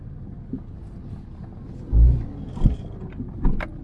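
Old Mazda's engine running with its broken catalytic converter removed, heard from inside the cabin while driving on a rough gravel track. Several heavy thumps come in the second half, the first, about two seconds in, the loudest.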